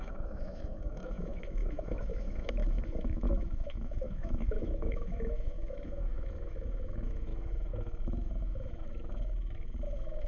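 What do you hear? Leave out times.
Muffled underwater rumble and water noise heard through an action camera's waterproof housing, with scattered faint clicks.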